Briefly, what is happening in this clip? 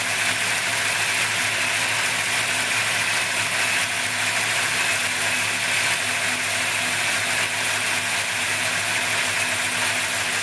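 632-cubic-inch big-block V8 idling steadily on an engine dyno, an even, unchanging running sound.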